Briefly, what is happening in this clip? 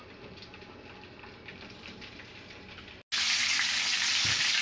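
Spring onions sizzling as they brown in hot bacon fat in a frying pan.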